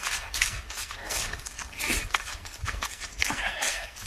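Running footfalls on a forest path, an even rhythm of about three steps a second, over a low rumble on the microphone.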